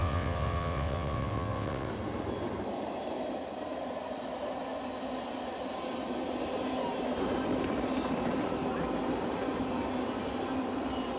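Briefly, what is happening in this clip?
BNSF freight train passing.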